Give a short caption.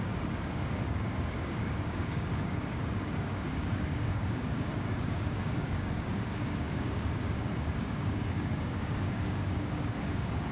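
1300 mm-wide cotton waste recycling line running: its openers, cleaners and carding rolls make a loud, steady machine noise with a faint steady whine.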